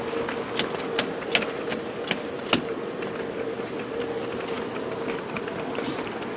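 Footsteps on a footbridge deck, sharp clicks about two or three a second that fade after a few seconds, over a steady hum.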